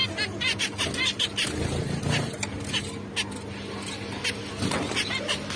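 Small aviary finches, zebra finches among them, giving short high chirping calls, many in quick succession in the first half and a few spaced ones later, over a faint steady hum.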